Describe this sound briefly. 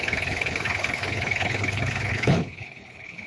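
Toyota 2C four-cylinder diesel engine idling steadily after its injection pump's idle speed has been set, with a steady high whine over a low rumble.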